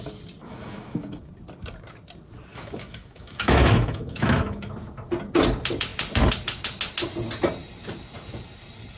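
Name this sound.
water tap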